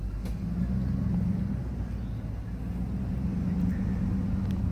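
Pickup truck engine running steadily as it drives along a sandy dirt trail, with tyre and road noise; the engine note firms up about a second in, and a couple of faint clicks sound over it.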